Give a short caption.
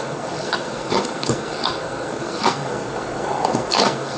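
Eating sounds.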